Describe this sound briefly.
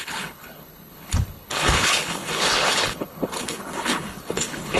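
Hand saw cutting through a wooden pole in short runs of strokes, broken up by knocks and rubbing of poles being handled and set in place.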